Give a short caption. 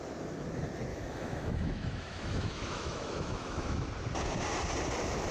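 Sea surf breaking and washing over rocks, with wind buffeting the microphone.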